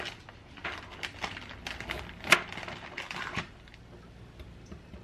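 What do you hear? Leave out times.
Rustling and crinkling of a plastic deli-cheese package as slices of Swiss cheese are pulled out and separated.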